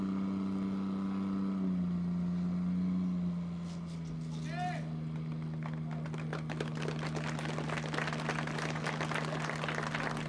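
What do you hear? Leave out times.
Fire pump engine revving up, holding a steady high speed.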